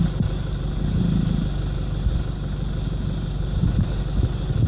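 Low, steady hum of an idling vehicle engine, with a few faint clicks. A lion's low growl fades out at the very start.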